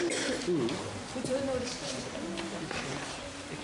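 Low, indistinct voices talking in a hall, with a few sharp louder bursts near the start.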